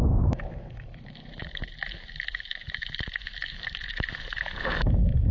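Water and wind rushing at the camera at the surface, then, about half a second in, the muffled sound heard underwater: a high hiss with many faint scattered clicks. A low rush of moving water comes back about four and a half seconds in.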